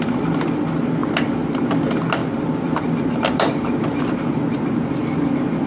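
A few small sharp clicks and ticks as the CPU cooler's thumb screws are turned and seated by hand, three of them clearest, over a steady low hum.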